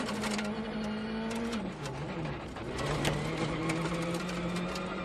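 A Ford Fiesta RS WRC's turbocharged four-cylinder engine runs at high, steady revs. The note drops and changes pitch about one and a half seconds in, as at a gear change or lift, then settles steady again. Sharp ticks come throughout.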